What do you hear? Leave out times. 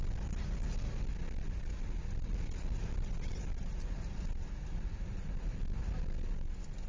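Car driving at highway speed, heard from inside: a loud, steady low rumble of road and wind noise.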